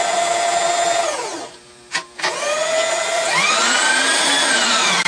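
Electric power feed motor driving a Bridgeport milling machine table, running with a steady whine, then cutting out and winding down to a stop about one and a half seconds in. Two sharp clicks follow, and the motor starts again, its whine rising in pitch and then easing off.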